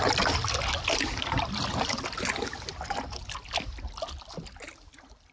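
Canoe paddle dipping and pulling through river water, with drips and small splashes. It fades away over a few seconds.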